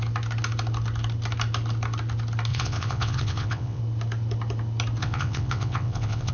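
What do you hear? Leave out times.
Typing on a Keychron K3 low-profile mechanical keyboard with stock, unlubed brown (tactile) switches.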